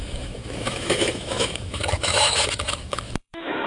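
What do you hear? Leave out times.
Dual-sport motorcycle rolling slowly over a loose rocky trail, its engine running low under scraping and crackling of gravel and stones beneath the tyres.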